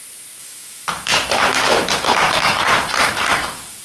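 A run of irregular light taps and knocks, starting about a second in and lasting a little under three seconds.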